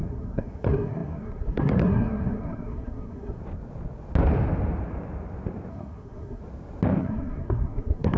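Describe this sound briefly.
Aerial firework shells bursting overhead: about a dozen sharp bangs at irregular intervals, each trailing off in a long low echo.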